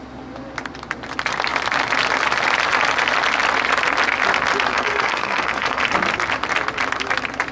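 Audience applauding, swelling about a second in and fading away near the end.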